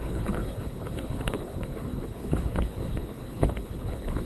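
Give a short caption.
Mountain bike on a rough dirt trail.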